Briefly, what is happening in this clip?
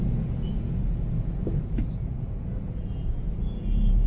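Low engine and road rumble heard inside a Mazda3's cabin creeping through stop-and-go traffic.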